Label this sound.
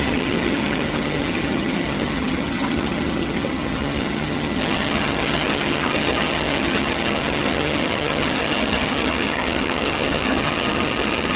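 car engine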